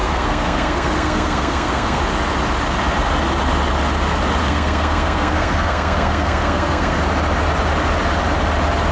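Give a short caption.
Steady low diesel rumble of a West Coast Railways Class 33 and Class 47 locomotive pair approaching a station.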